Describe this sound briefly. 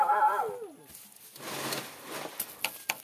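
A dog barking repeatedly: a quick run of barks.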